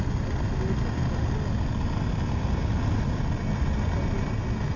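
Single-engine high-wing propeller plane's engine and propeller running as it rolls on the grass before takeoff, heard from a camera under the wing: a steady low rumble with no letup.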